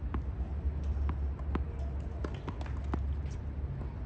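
Steady low rumble with scattered sharp knocks and taps, irregularly spaced.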